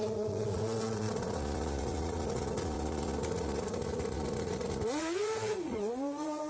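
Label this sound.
motorcycle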